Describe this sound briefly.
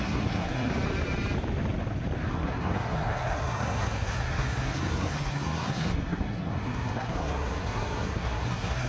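IAME 125cc two-stroke OKJ kart engine at racing speed, heard from the kart itself.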